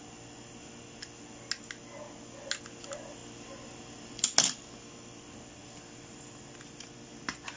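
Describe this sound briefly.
Hard plastic toys being handled: scattered light clicks and taps.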